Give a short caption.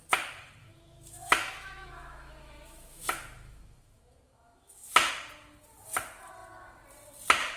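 Kitchen knife slicing fresh bamboo shoots into thin strips on a plastic cutting board: sharp knocks of the blade on the board.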